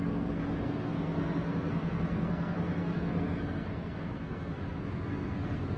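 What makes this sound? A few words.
engine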